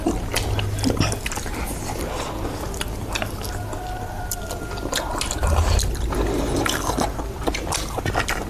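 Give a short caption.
Someone chewing and biting food close to the microphone, with many irregular sharp clicks and crunches.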